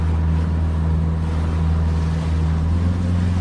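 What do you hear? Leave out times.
Outboard motor of a small aluminum jon boat running steadily under way.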